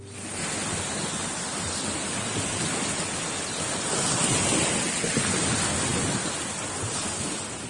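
Choppy, wind-driven waves breaking along a shore, with wind rushing over the microphone: a loud, steady rush of noise.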